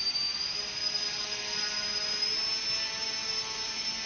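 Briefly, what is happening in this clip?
Small electric motor and folding propeller of a foam RC plane, whining high and rising and falling in pitch with the throttle.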